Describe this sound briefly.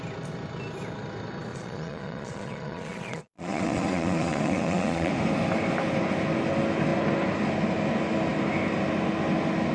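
JCB 3DX backhoe loader's diesel engine running steadily under load while it works the digging arm.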